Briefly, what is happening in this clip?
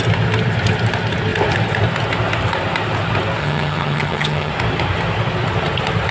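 Soft scattered clicks and rustles of rabbits nibbling and moving through grass stems, over a steady low hum.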